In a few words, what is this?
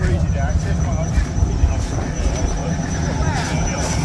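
voices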